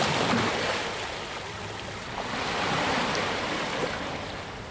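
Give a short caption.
Sea waves breaking and washing up a sandy beach.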